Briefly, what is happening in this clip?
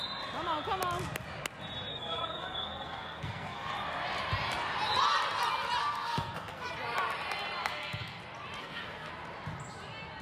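Volleyball rally on an indoor sport court in a large, echoing hall: the ball being struck and hitting the floor, sneakers squeaking, and players calling over a constant background of voices.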